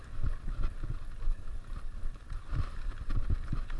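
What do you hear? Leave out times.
Mountain bike being ridden over rough cross-country trail: a steady low rumble from the tyres, with frequent knocks and rattles as it goes over bumps.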